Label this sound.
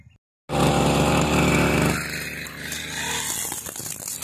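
brush cutter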